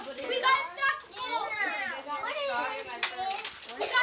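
Several children's high-pitched voices talking and calling out over one another, with no clear words.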